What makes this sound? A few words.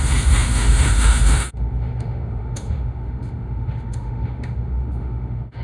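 spray can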